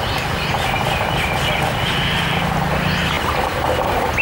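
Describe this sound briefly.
Small birds chirping in quick trains of short high notes, coming in several bursts.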